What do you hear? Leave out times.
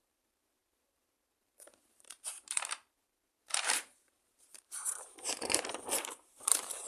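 Pages of a ruled paper notebook being turned and handled, the paper rustling in several short bursts with silent gaps between.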